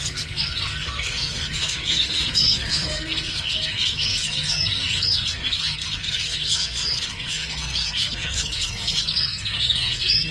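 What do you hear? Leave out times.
A large group of caged budgerigars and other small parrots chirping and chattering continuously.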